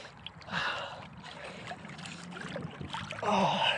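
An ice swimmer's heavy, voiced breaths in near-freezing water, two loud ones about two seconds apart. Between them, water sloshes and splashes close to the camera as he swims.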